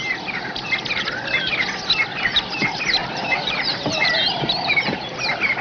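A chorus of birds chirping and calling, many short quick chirps overlapping, with a few faint knocks.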